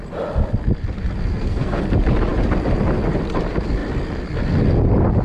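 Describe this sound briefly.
Mountain bike riding fast down a dirt flow trail: knobby tyres rolling over packed dirt and leaves, the bike knocking and rattling over bumps.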